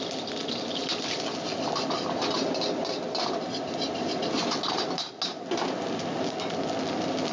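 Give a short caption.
Oil bubbling and sizzling steadily in a wok as battered squid pieces deep-fry.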